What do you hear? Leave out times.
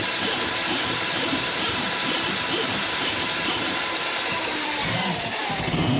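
An electric motor runs steadily.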